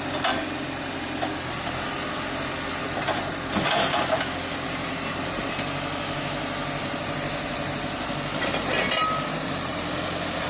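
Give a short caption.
JCB 535-140 telehandler's diesel engine running at a steady idle.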